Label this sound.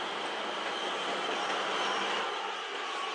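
commuter train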